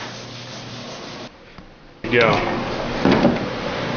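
A cloth rubbing dark wood stain into a wooden tabletop, a steady dry rubbing. It stops about one and a half seconds in, and a little after two seconds a louder creaking scrape with a falling squeak follows.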